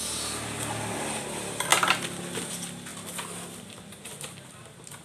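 Scissors cutting cardboard and a cardboard box being handled: a rasping cut, then a brief cluster of sharp cardboard knocks and rustles about one and a half seconds in, followed by lighter scattered taps.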